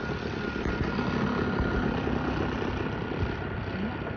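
Distant radio-controlled model warplane (a J2M Raiden) running its motor with a steady thin whine as it rolls along the runway, over a steady hiss. A single sharp click about a second in.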